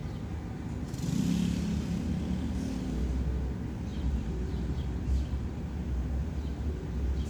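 Motorcycle engine running, heard as a steady low rumble that gets stronger about two and a half seconds in.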